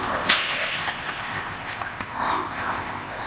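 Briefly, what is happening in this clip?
Ice hockey skate blades carving and scraping the ice through repeated tight turns, the scrape swelling and fading with each turn, with occasional sharp taps of the stick on the puck.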